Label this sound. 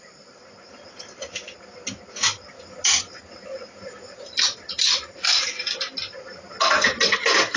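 cooking utensils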